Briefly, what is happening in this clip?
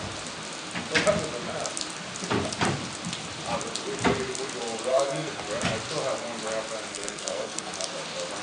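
Steady rain falling throughout.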